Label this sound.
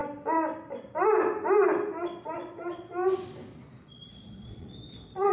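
dog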